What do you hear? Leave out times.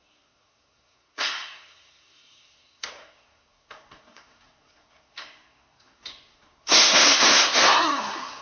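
Pneumatic impact wrench hammering loose the strut-to-knuckle nuts.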